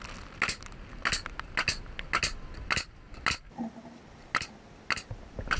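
Hitachi nail gun firing nails into wooden trim: a string of sharp shots, roughly one every half second.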